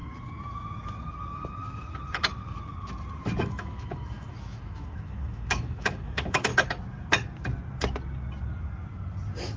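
Sharp metal clinks and knocks as a new front strut is worked into the steering knuckle by hand, most of them packed together about six to eight seconds in. Under them a steady low rumble, and a distant siren that wavers a little in pitch and fades out about four seconds in.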